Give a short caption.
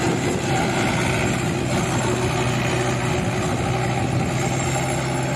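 Mahindra Yuvo 475 tractor's four-cylinder diesel engine running steadily under load, driving a rotavator through the soil.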